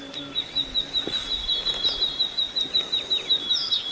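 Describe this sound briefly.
Jungle ambience.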